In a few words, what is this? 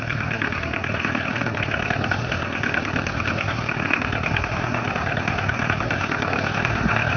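tractor engine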